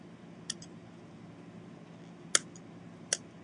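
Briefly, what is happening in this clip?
Six or so isolated sharp clicks, spaced irregularly, from hands handling a plastic gel casting tray while peeling the sealing tape off its ends, over a faint steady hum.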